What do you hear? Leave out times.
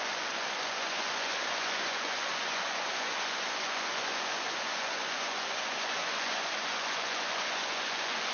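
Fast stream rushing over rocks and small cascades in whitewater rapids, a steady, unbroken rush of water.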